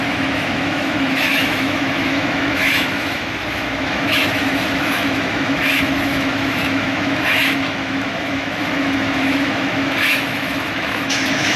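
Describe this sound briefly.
Diesel engine of a concrete mixer pump machine running steadily.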